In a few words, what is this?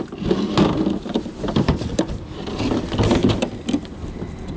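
handling noise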